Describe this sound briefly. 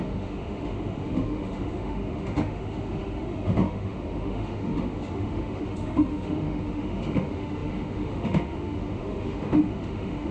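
Malioboro Ekspres passenger train running along the track at speed: a steady rolling rumble of wheels on rail.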